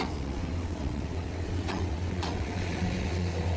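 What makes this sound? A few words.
excavator engine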